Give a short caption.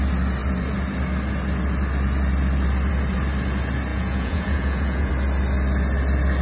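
Skid steer loader's engine running steadily as the machine drives and sweeps with a rotary broom attachment: a low steady drone that rises and falls a little in loudness.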